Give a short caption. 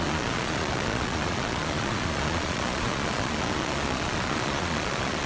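A steady, loud hiss of even noise across all pitches, like static, that switches on suddenly and holds a constant level with no rhythm or tone.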